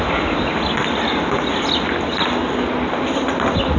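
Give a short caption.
Basketball bouncing on an asphalt street as it is dribbled: short sharp bounces at irregular intervals, sometimes two or three in quick succession.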